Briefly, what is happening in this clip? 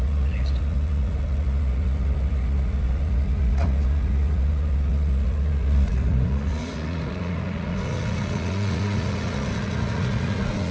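Exhaust of a 1989 Hindustan Contessa's 1.8-litre four-cylinder Isuzu petrol engine idling steadily.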